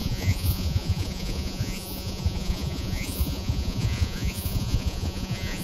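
A domestic cat purring close up, a steady low rumble. A faint short rising chirp repeats about once a second over it.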